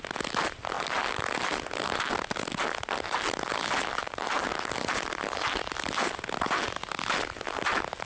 ул. Лесная, Сергиев Посад, Московская обл., Россия - Winter walk
Several people walking on the winter path in the forest. It's frosty, temperature is about -19C. Nice shiny day.
Recorded with Zoom H2n (MS mode).
17 January 2021, 12:25